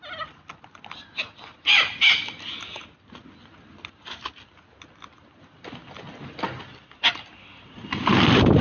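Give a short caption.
A feeding flock of sulphur-crested cockatoos and little corellas, with a few short screechy calls and scattered small clicks.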